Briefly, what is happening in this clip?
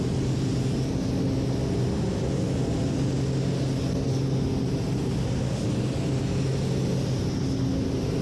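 Steady drone of a paint booth's ventilation fans with a low hum, and over it the even hiss of a gravity-feed spray gun spraying paint.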